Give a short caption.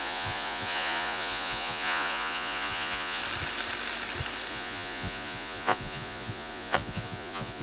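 Soy-based steak sauce (Miya no tare) hitting a hot pan and sizzling at once, bubbling as it is heated down. The hiss slowly dies away.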